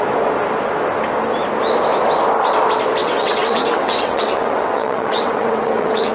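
Bamboo leaves rustling in the wind as a steady rushing noise. From about one and a half seconds in, a small bird chirps a quick run of short high notes, about five a second, then gives two single chirps near the end. A faint low hum runs underneath.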